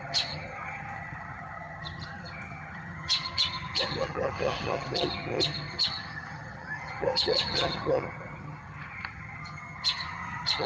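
A large pack of coyotes howling and yipping together, a continuous mass of overlapping wavering calls. Three times, about a third of the way in, around two-thirds in and near the end, it breaks into bursts of quick, short rising yips.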